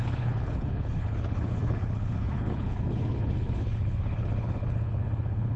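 Golf cart running steadily as it is driven across the grass, with a constant low engine drone.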